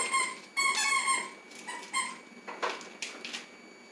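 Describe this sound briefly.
Severe macaw making rapid high squeaky chattering calls in bursts.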